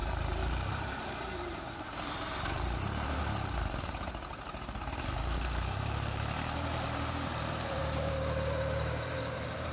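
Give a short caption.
Tractor engine running as it works a front loader, scooping and lifting bucketloads of sand, its note dipping and picking up again several times.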